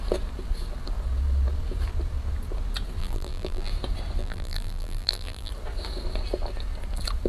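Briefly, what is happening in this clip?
A person biting into and chewing a chocolate-coated snack close to a clip-on microphone, with many scattered crisp clicks over a steady low rumble.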